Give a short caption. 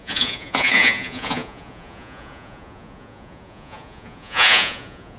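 Small metal tools and parts clinking and knocking against a workbench.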